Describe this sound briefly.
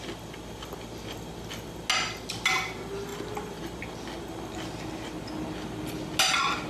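Metal fork and spoon clinking and scraping against a china plate while eating rice noodles in curry: a dozen or so sharp clinks scattered unevenly.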